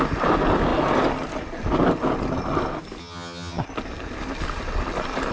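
Mountain bike rolling down a narrow dirt singletrack through dense brush: tyres crunching on the dirt, the bike rattling over bumps, and bushes swishing and scraping against bike and rider in uneven surges.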